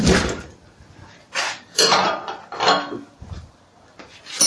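Metal hand tools clanking and clinking together in a handful of separate sharp knocks, each ringing briefly, as the tools are sorted through for the right size.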